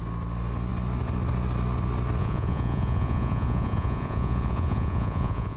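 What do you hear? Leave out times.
Lynx ST 550 snowmobile's two-stroke engine running steadily under way, heard from the rider's seat, with a thin steady whine above the engine.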